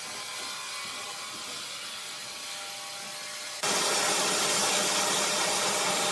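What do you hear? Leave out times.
Horizontal band sawmill cutting lengthwise through a large squared timber.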